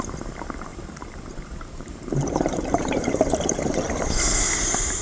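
A scuba diver breathing through a regulator underwater: a burst of exhaled bubbles gurgling from about one and a half seconds in, then the regulator's hiss as the next breath is drawn near the end. A sharp knock comes right at the end.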